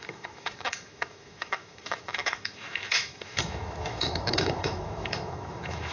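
Small plastic parts clicking and tapping as a circuit board and camera block are fitted into a white plastic housing: a string of sharp, irregular clicks, the loudest about three seconds in. From about three and a half seconds a steady low background noise comes in under the clicks.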